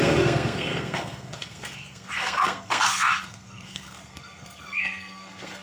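A few sharp clicks and knocks a couple of seconds in as a wooden front door is unlocked and swung open, then a short bird chirp near the end.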